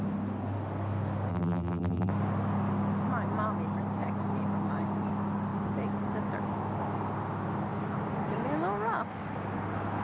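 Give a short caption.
Steady road traffic noise with a constant low engine hum underneath.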